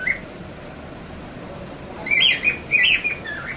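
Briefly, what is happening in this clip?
Pet cockatiels and other small parrots chirping.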